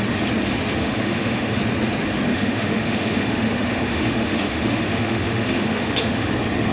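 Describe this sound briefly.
Onions and carrots sizzling as they fry with tomato paste in a steel pot, stirred with a plastic spoon that clicks against the pot now and then.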